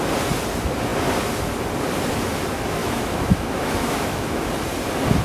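Steady rush of wind and sea water along a ship at sea, swelling and fading about once a second, with a few short low thumps of wind buffeting the microphone.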